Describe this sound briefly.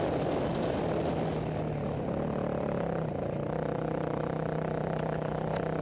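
Off-road racing motorcycle engine revving hard, its pitch rising and falling as the rider rides the throttle. Wind and dirt noise are heard on the helmet-mounted microphone.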